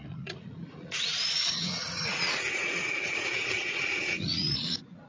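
Angle grinder with a thin cut-off disc spinning up about a second in with a rising whine, then cutting into a metal axe head clamped in a vise with a steady high-pitched whine. It cuts off abruptly near the end.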